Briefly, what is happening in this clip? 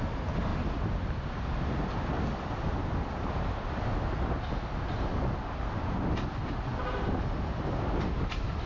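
Downtown street traffic: cars driving through an intersection, a steady rumble of engines and tyres.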